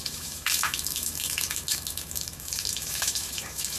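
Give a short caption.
Weak flow of water from a garden hose spattering and dripping onto paving in irregular little splashes.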